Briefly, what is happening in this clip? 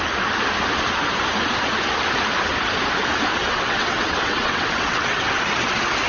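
Shallow rocky mountain stream flowing over stones: a steady rush of running water.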